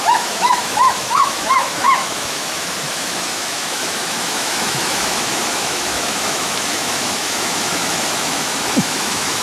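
Waterfall sheeting down a steep rock face: a steady rushing hiss of falling water. Near the start, a quick run of six short rising calls, about three a second, rides over it.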